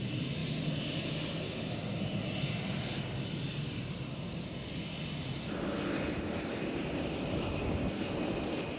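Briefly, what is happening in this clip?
Panavia Tornado's twin RB199 jet engines running on the ground: a steady high-pitched whine over a rushing noise.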